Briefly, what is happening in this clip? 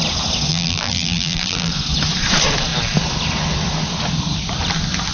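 Outdoor ambience on calm water: a steady high insect buzz over a low hum, with a few sharp clicks scattered through.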